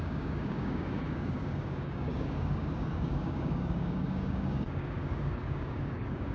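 Steady road noise inside a moving pickup truck's cab, with a low hum underneath.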